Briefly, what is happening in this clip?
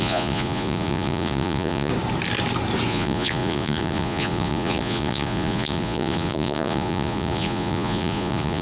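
Close-up eating sounds of sushi being chewed: scattered soft wet clicks and smacks.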